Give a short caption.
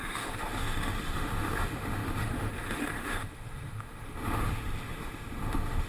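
Snowboard sliding and scraping over packed snow, with a low rumble of wind buffeting the microphone.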